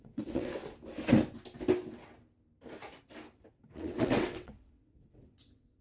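Rummaging: things being moved about and knocked together in three loud, noisy bursts, the last ending about four and a half seconds in.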